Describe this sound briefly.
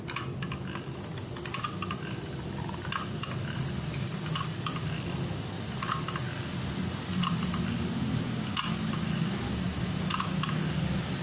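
Gathiya sev batter pressed from a sev maker into hot oil in a frying pan, the oil sizzling steadily as the strands fry.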